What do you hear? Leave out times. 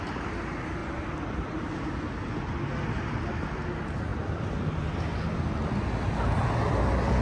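City street traffic noise: a steady hum of cars on the road.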